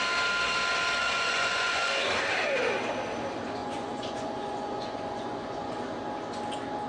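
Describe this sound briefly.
CNC milling machine spindle running at speed with a steady high whine.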